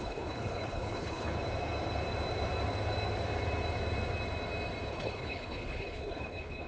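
Diesel train passing with a steady low engine rumble over rail noise, from the two EMD WDG4 diesel locomotives banking at the rear, pushing the train up the ghat gradient.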